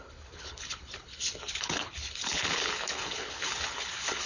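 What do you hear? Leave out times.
Dyed gym chalk being crushed and crumbled: dry, crackly crunching in short bursts.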